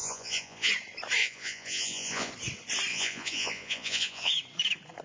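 Macaques giving many short, high-pitched squeals and screeches in quick clusters, some of them bending in pitch.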